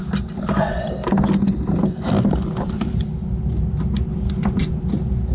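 Scattered small metallic clicks and light scrapes of a feeler gauge's leaves being slipped into the gap between the engine and propeller-shaft coupler flanges, checking the engine alignment.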